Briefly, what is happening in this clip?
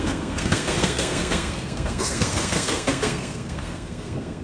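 Freight train of multilevel autorack cars rolling past, steel wheels rumbling and clattering on the rail.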